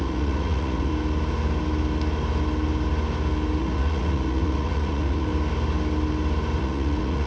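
Engine running steadily at full throttle with no load, a constant low drone with a slight regular pulse a little more than once a second.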